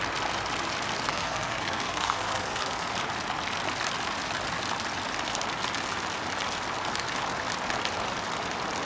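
Steady background hiss with a few faint ticks scattered through it.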